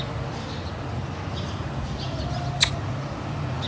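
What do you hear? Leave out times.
Small birds chirping in short, high notes scattered throughout, over a steady low rumble of distant traffic.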